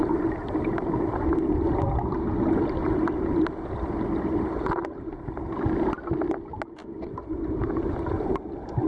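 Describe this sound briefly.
Creek water rushing and gurgling, heard muffled through an underwater camera, with a rumble that surges over and over.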